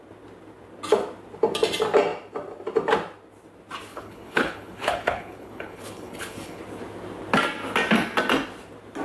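Stainless steel Thermomix TM6 mixing bowl being reassembled and handled: metal clinks and clatters in several short spells, the loudest between about one and three seconds in.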